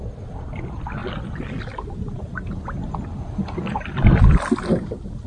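Water lapping and dripping with small ticks around a fishing kayak, then a kayak paddle stroke about four seconds in: the loudest sound, a splash with a low thump.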